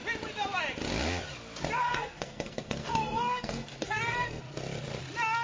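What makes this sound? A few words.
motorcycle engine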